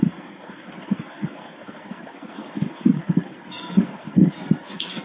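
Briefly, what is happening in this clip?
Typing on a computer keyboard.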